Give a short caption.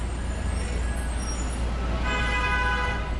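City street traffic with a steady low rumble.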